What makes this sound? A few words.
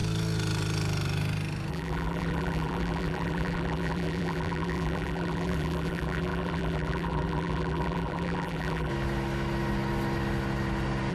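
moped engine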